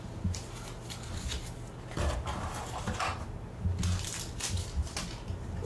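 Pokémon trading cards and foil booster-pack wrappers being handled on a table: a handful of scattered taps and rustles.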